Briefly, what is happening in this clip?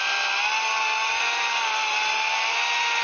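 Chainsaw running at high revs as it labours through a hard, dead pine trunk.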